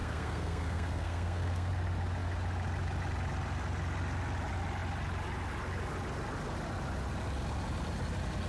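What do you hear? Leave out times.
Vintage farm tractors passing one after another, their engines running with a steady low note.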